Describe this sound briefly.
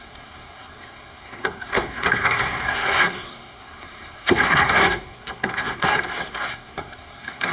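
Sharp clicks and short bursts of gritty scraping as a flat steel hand tool works against a rough pebble-aggregate slab.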